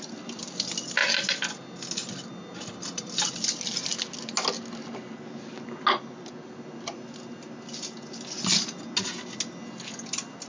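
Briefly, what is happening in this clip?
Coins clattering and rattling in irregular bursts as a fruit machine's coin hopper is emptied, over a steady low hum.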